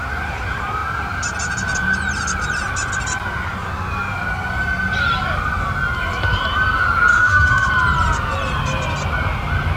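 Several police car sirens wailing at once, their pitches rising and falling and crossing over one another, over a steady low rumble.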